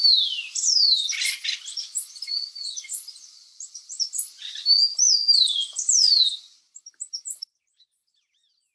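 Acorn woodpeckers calling: loud, harsh, falling calls with short chattering notes between them, in two bouts. They stop about six and a half seconds in.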